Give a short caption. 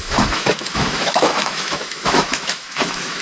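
Footsteps on a trail.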